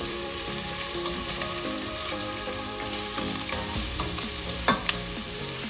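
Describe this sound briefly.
Chopped onion sizzling in hot oil in a stainless steel pot, with a steady frying hiss. A slotted spatula stirring it knocks and scrapes against the pot now and then.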